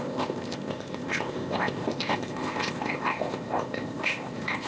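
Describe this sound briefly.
Two people eating fried rice and chilli chicken with their hands: close-up chewing and mouth sounds, with many sharp irregular clicks.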